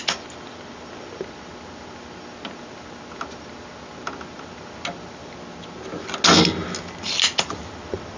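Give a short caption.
Circuit board and hand tools handled on a metal workbench: scattered light clicks, taps and rattles.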